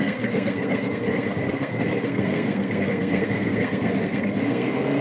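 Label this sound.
car engine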